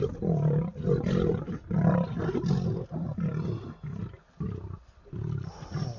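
Two male lions growling in a fight over a carcass, a rapid train of short, deep growls about two a second, with a brief lull about two-thirds of the way through before they start again.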